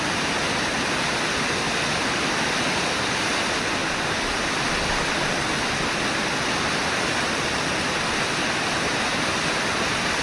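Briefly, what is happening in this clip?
Steady, even rush of the Brooks River flowing over and below Brooks Falls.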